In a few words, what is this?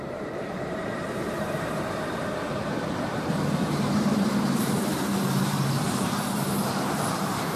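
freight train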